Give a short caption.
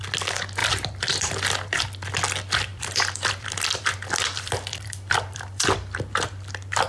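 Red slime mixed with foam beads being squeezed, poked and kneaded by hand in a glass dish.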